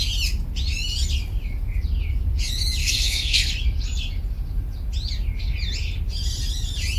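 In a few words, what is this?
sparrow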